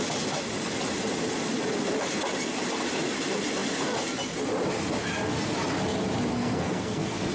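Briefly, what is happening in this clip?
Passenger train running along the track, heard from a carriage with its windows open: a steady rumble and clatter of steel wheels on the rails.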